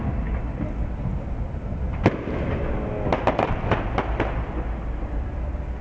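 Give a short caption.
Fireworks display: aerial shells bursting with sharp booms.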